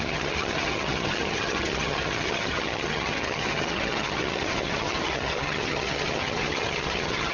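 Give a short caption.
Rainwater runoff spilling in a small cascade over a rock ledge and running across stones, a steady splashing flow.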